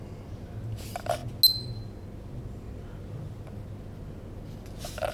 17.11.2008 15:00 nach drehen des würfels (piep) wird jeweils eine andere funktion aktiviert (temperatur-, zeit-, datums-anzeige, wecker) / multi mode cube, displays time, date, temperature, makes a little sound when turning